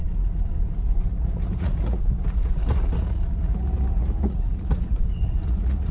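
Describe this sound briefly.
Cabin sound of a Suzuki Mehran's small three-cylinder petrol engine driving at low speed: a steady low rumble whose engine note rises and falls, with occasional knocks and rattles.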